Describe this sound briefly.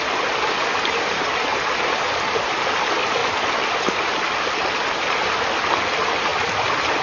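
Shallow stream running over a stony riverbed: a steady rush of water with no break.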